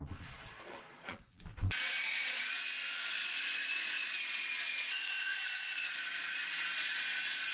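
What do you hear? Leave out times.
Pencil scratching along a square while a board is marked out.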